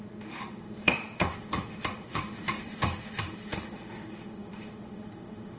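Chef's knife rough-chopping parsley on a wooden cutting board: a run of about nine quick knocks, roughly three a second, starting about a second in and stopping near four seconds.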